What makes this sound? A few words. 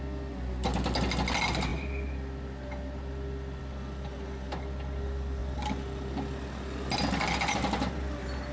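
hydraulic breaker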